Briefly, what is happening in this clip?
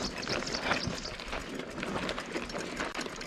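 Mountain bike riding over a rough dirt track: a steady rustle of tyres on dirt and gravel with scattered clicks and rattles, picked up by a chest-mounted GoPro.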